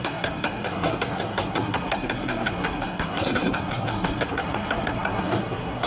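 Hydraulic rock breaker on a Hyundai HX480L excavator hammering rock in a steady rapid rhythm of about five blows a second, over the low running of excavator engines.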